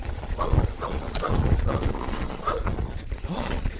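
Enduro mountain bike riding fast down a dirt and leaf trail: continuous rumble of tyres on the ground with wind buffeting the microphone, and the bike's chain and frame rattling over bumps. A few short voice-like yelps cut through it.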